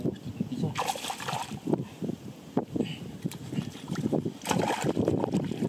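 Shallow muddy water splashing and sloshing in irregular bursts as it is worked by hand and with a long-handled digging tool.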